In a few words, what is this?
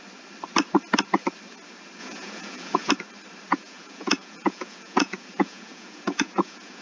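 computer mouse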